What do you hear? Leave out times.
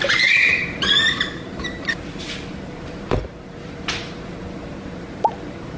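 Brief handling sounds at a kitchen counter over a faint steady hum.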